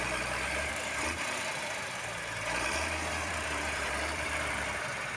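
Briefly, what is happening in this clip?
Farm tractor diesel engine running steadily under load while ploughing.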